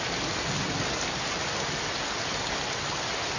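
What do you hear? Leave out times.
Heavy rain falling steadily on a wet paved road, a dense even hiss.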